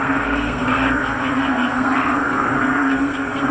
San Francisco, Biñan, Laguna, Filippinerna - Biñan Palakang Bukid #2
After som heavy rain in the evening before, there is full activity of the frogs in the field nearby still in the morning after! I belive several hundreds of them in chorus, accompanied by morning commuting on the nearby Halang Rd with tricycles, cars and motorcycles. Palakang bukid is the filipino name of this frog.